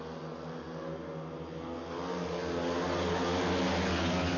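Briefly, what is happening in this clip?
Speedway motorcycles, 500 cc single-cylinder methanol-fuelled engines, racing together round the track in a steady multi-engine drone.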